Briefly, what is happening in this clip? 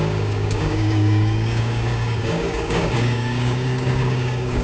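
Caterham 420R's four-cylinder engine heard from on board at low speed.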